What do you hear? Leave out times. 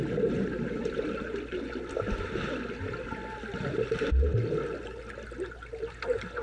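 Muffled underwater water noise picked up by a submerged camera: a steady rush of moving water and bubbles with a few dull low thumps.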